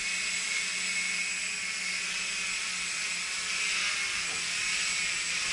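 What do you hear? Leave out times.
Walkera QR X350 Pro quadcopter hovering in GPS position hold: the steady whine of its brushless motors and propellers, the pitch wavering slightly as it corrects against the wind.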